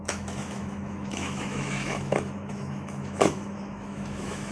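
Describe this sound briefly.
Hands opening a cardboard parcel.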